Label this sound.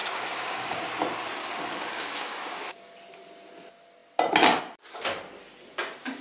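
kitchen handling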